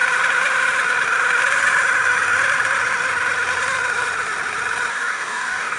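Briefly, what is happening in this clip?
Electric drive motor and gearing of a 3D-printed RC Kettenkrad half-track (a 920kv brushless drone motor) whining steadily as the model crawls over mud on its plastic tracks, slowly fading as it drives away.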